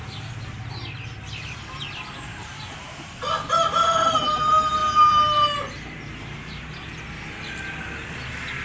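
White Brahma rooster crowing once, starting about three and a half seconds in and lasting a bit over two seconds, ending in a long held note.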